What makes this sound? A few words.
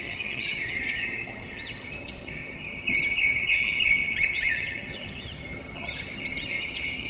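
bird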